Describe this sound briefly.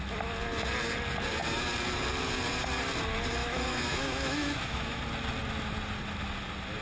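Yamaha Banshee 350's twin-cylinder two-stroke engine running under load, its pitch rising and falling repeatedly as the rider works the throttle and shifts gears.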